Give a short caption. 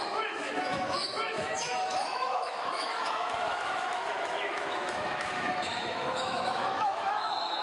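Spectators talking over one another in a large gymnasium during a basketball game, with a basketball dribbling on the hardwood court now and then. The sound is echoing and steady throughout.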